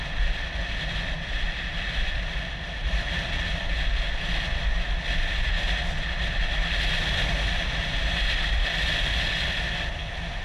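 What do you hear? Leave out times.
Wind buffeting the microphone of a camera mounted on a mountain bike rider, with the bike's tyres rumbling over a dirt singletrack trail.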